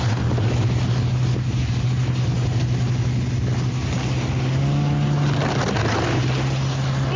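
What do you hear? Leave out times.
Snowmobile engine running steadily while towing a toboggan through snow, over a constant rush of noise.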